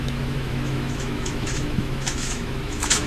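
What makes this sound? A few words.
Rubik's cube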